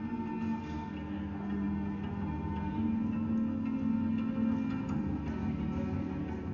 cello player at subway station U8 Schönleinstr., Berlin
Berlin